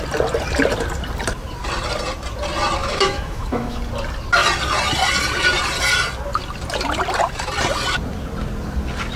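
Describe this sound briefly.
Rooster crowing repeatedly.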